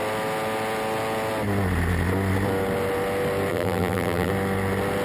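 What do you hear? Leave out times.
Triumph Thunderbird 650cc parallel-twin engine of a racing sidecar outfit at full race.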